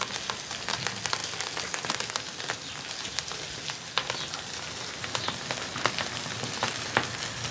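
Food sizzling on a hot comal: a steady hiss with frequent small crackling pops.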